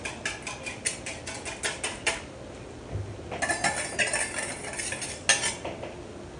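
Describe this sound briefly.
Wire whisk beating water and vinegar in a small stainless steel bowl.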